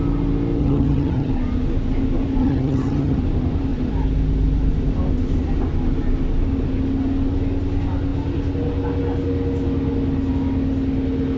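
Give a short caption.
Double-decker bus diesel engine heard from the upper deck.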